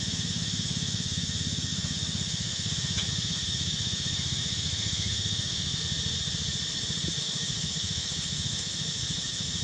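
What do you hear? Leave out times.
Steady, high-pitched insect chorus droning without a break, over a low, even rumble.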